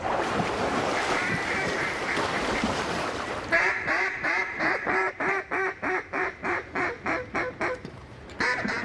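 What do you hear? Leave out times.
Loud mallard quacking in runs of fast, evenly spaced quacks.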